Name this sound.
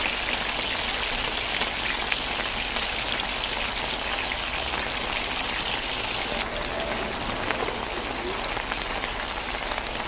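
boiling liquid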